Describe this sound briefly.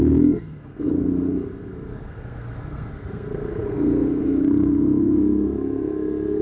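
Yamaha R15 V2's 150 cc single-cylinder engine through a loud modified exhaust, heard from the rider's seat at low riding speed. It rises and falls with the throttle.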